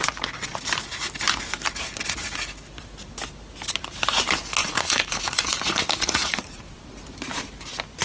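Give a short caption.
A sheet of origami paper being folded and creased by hand: irregular crinkling and crackling with sharp snaps as the creases are pressed.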